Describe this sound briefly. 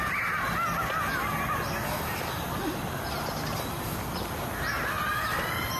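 Crows cawing in several bouts, with faint short chirps of small birds, over a low steady background hum.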